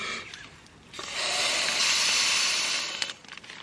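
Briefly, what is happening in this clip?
A cheap inflatable camping mat being blown up by mouth.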